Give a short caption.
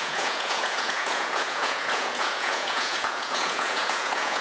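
A crowd applauding: many hands clapping steadily.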